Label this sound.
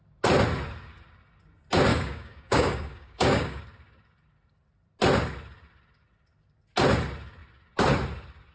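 pistol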